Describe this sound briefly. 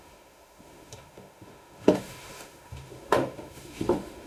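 K'nex plastic parts clicking and knocking against each other and the wooden tabletop as a model is handled.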